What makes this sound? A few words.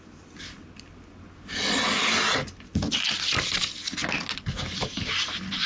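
craft knife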